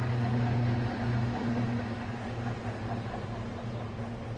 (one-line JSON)
{"title": "dawn window, Karl Liebknecht Straße, Berlin, Germany - sunrise at 04:54", "date": "2013-05-27 04:53:00", "description": "sunrise sonicscape from open window at second floor ... for all the morning angels around at the time\nstudy of reversing time through space on the occasion of repeatable events of the alexanderplatz ambiance", "latitude": "52.52", "longitude": "13.41", "altitude": "47", "timezone": "Europe/Berlin"}